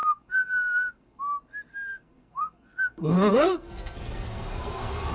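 A person whistling a short tune of about eight brief, clear notes. About three seconds in, a short voiced sound swoops up and down in pitch, followed by a rising wash of noise.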